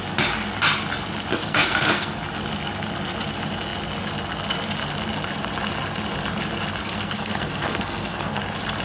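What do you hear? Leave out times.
Light metal clinks and taps of titanium camping cookware.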